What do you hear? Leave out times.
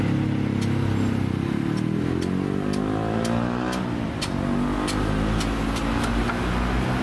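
A motor vehicle's engine running, the loudest sound.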